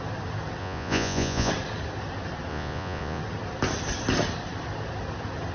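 Boxing gloves punching a round leather Morgan hanging bag in short combinations: three quick blows about a second in, then two more a little before halfway, over a steady low rumble.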